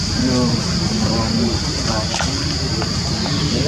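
Steady high-pitched drone of insects, with faint wavering calls underneath and a single sharp click a little past halfway.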